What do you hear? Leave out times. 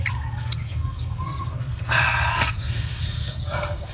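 Chickens clucking with small birds chirping rapidly and high-pitched over a steady low rumble, and scattered sharp clicks of snail shells being handled.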